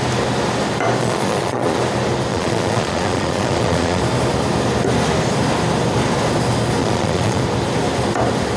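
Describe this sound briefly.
A steady machine drone with a low hum throughout.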